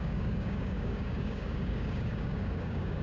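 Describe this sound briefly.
Freight train rolling past close by.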